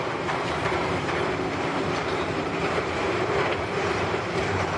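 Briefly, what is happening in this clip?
Heavy demolition excavators at work: diesel engines running with a steady hum under continuous crunching, scraping and clattering of concrete and steel being torn from a building.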